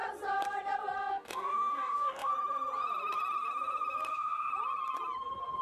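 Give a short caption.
A crowd singing together with steady hand clapping.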